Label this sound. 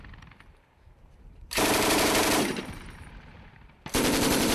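machine gun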